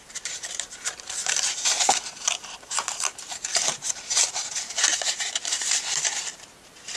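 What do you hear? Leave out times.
Paper handling: cardstock rustling and clicking as the backing is peeled off double-sided sticky strip and the folded black cardstock is pressed into box corners. The small clicks and rustles come irregularly.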